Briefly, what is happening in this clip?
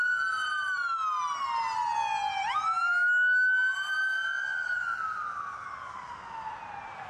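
Sirens of a passing police motorcade escort wailing, several overlapping. Each sweep rises quickly and falls away slowly.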